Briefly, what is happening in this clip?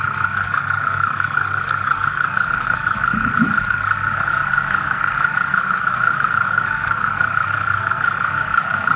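Radio-controlled CAT compact track loader running its drive and hydraulics.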